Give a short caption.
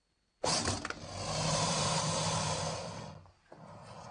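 Crocodile growling.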